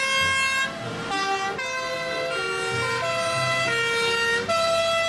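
Fire engine sirens sounding, a string of held notes that change pitch every half second or so, with more than one siren going at once.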